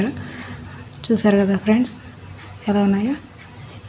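A woman's voice speaking in three short phrases over a steady, high-pitched chirring of crickets.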